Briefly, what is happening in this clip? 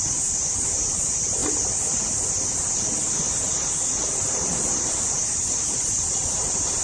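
Steady, high-pitched chorus of insects droning in the forest, with no change in level.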